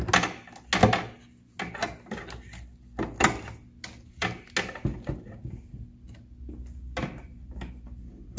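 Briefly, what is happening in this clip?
Hard plastic playset pieces being handled and snapped together: irregular clicks, knocks and snaps.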